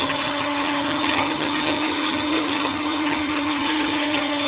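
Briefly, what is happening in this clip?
Handheld electric mixer beating egg whites and sugar at high speed in a stainless steel bowl.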